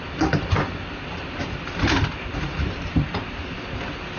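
A cardboard box being opened by hand: the lid flaps and a paper insert are lifted off a plastic case, giving a series of short light knocks and scrapes, the strongest about halfway through.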